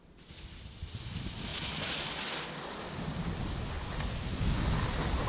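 Skis sliding and scraping sideways over packed snow in a steady hiss that builds about half a second in, with wind buffeting the microphone.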